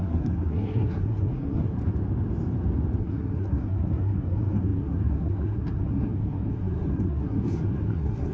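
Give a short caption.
Steady cabin noise inside an Airbus A350-900 descending to land: an even low roar of airflow and its Rolls-Royce Trent XWB engines.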